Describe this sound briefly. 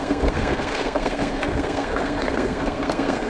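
Mountain bike tyres rolling over loose gravel: a steady crunching rumble with many small clicks and rattles from stones and the bike.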